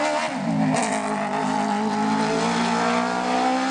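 Mercedes 190 E hillclimb car with a former Judd Formula 1 engine, running hard as it passes. The engine note dips briefly about a second in, then rises steadily as it accelerates.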